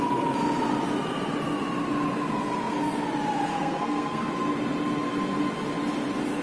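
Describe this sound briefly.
Lucknow Metro train pulling in alongside the platform: steady rumble of wheels on the rails, with the electric drive's whine falling slowly in pitch as the train slows.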